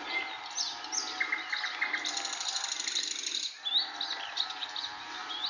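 Several songbirds singing at once: overlapping chirps and short whistled phrases, with a fast, high trill lasting over a second in the middle.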